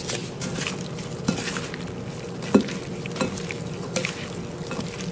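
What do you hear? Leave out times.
A gloved hand tossing short noodles in a glass bowl to coat them with dark soy sauce and oil: a soft, continuous mixing noise with irregular sharp clicks against the glass. A steady low hum runs underneath.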